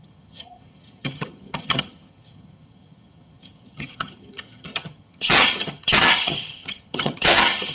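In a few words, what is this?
staple gun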